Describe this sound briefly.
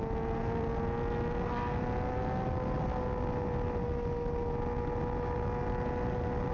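Yamaha R1's crossplane inline-four with an aftermarket Competition Werkes exhaust running at a steady freeway cruise, heard from the rider's own bike over heavy wind rush.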